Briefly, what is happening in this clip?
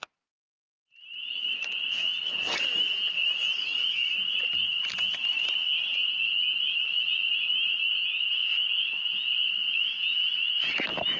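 A continuous high-pitched chorus of frogs calling.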